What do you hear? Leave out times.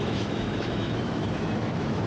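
City street traffic: a steady bed of road noise.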